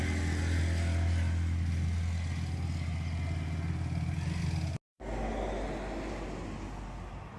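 An engine running steadily with a low, even hum. It cuts off suddenly about five seconds in, and a quieter low drone follows that slowly fades.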